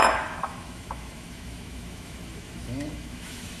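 A brief metallic clatter and clink of kitchenware against a cooking pan as chicken is tipped in, then one light clink about a second later.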